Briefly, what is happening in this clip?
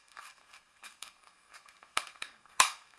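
Plastic case of an HP laptop battery pack clicking and cracking as its seams are pried apart with a screwdriver tip and a utility-knife blade. The sharp snaps come irregularly, in clusters with short pauses between.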